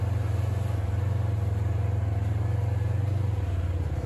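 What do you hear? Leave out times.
Side-by-side UTV engine running steadily while cruising along a dirt trail, heard from on board as a constant low drone.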